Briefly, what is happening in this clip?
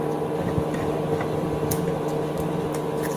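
Close eating sounds of a person eating rice and chicken with her fingers: soft squishes of the food being mixed and chewed, with scattered small clicks against the plate, over a steady low hum.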